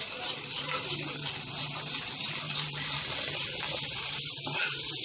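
Hot oil sizzling and crackling in a kadhai just after a pinch of asafoetida and turmeric go in, stirred with a spoon; the sizzle grows steadily louder as the oil bubbles up.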